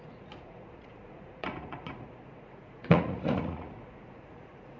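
Utensils clattering against an aluminium cooking pot as milk is stirred on the stove: two short bursts of knocks, about a second and a half apart, the second the louder.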